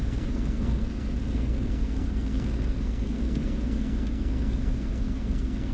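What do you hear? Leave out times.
Steady road noise inside a moving car on a wet highway: tyres on wet pavement and the engine, with a low rumble and a constant hum.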